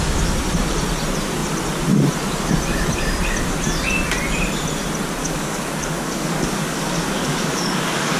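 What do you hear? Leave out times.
Outdoor background noise.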